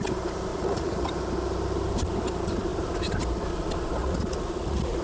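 Honeybee colony humming steadily in a wooden hive, with a few light wooden knocks and clicks as the hive's frames and boards are handled while the storey is being closed.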